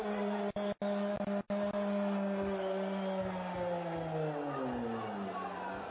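One long, loud held cry on a steady pitch for about five seconds, sliding down at the end, as a goal is celebrated. The sound cuts out completely for an instant three times in the first two seconds.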